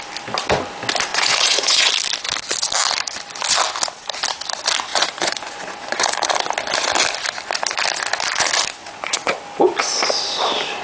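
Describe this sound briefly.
Foil wrapper of a Pokémon trading-card booster pack being torn open and crinkled by hand, in an irregular run of crackles and rustles.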